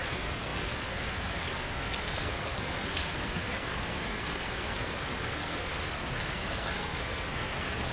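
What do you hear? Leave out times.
A steady, even outdoor hiss with scattered faint sharp ticks.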